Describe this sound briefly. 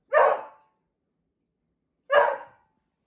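A Pomeranian and a beagle barking at each other in play.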